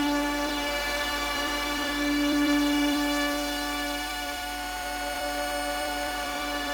micro Elektrosluch 3+
Festival Bien urbain
Jérome Fino & Somaticae
5 June 2018, 16:00